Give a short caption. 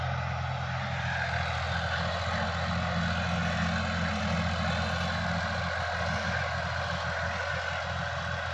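Sonalika DI-50 RX diesel tractor engine running steadily under load while pulling a rotary tiller through the soil.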